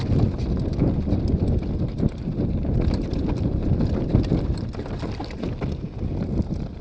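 Downhill mountain bike rolling fast over loose slate rock and gravel: steady tyre rumble with frequent rattles and knocks from the bike, and wind buffeting the microphone. The rumble eases off a little near the end as the trail turns to finer gravel.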